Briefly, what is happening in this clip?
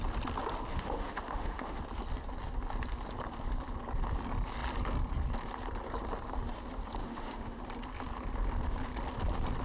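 Mountain bike ridden over a dirt and stony trail: low wind rumble on the microphone, with tyre crunch and small clicks and rattles from the bike.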